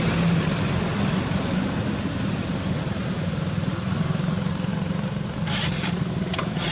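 Steady engine hum, like a motor vehicle idling, with a few short clicks near the end.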